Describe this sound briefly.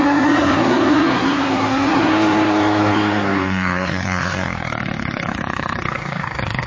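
Honda Rubicon 520 ATV's single-cylinder engine running under load through deep snow, its pitch rising and falling with the throttle.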